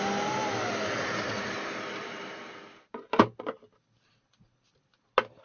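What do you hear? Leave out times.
DeWalt sliding miter saw with a CMT blade running and cutting through a wood slice, its pitch wavering as the blade bites.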